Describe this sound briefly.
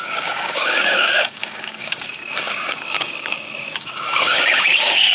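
Brushed electric motor and gearbox of a 1/18-scale RC monster truck whining in bursts of throttle, with the tyres scrabbling over dirt, stones and dry leaves.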